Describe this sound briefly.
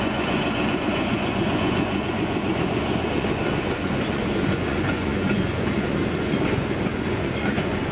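Frichs 1952 six-cylinder diesel locomotive running.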